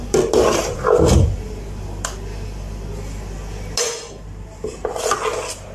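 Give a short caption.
Metal ladle scraping and clinking against a stainless steel pot and a plate as thick mashed potato is scooped out and served.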